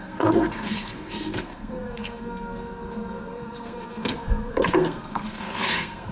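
Kitchen knife cutting and scraping at a whole pomfret on a plastic cutting board, with several sharp knocks of the blade against the board, the loudest about half a second in and again around four and a half to five and a half seconds in.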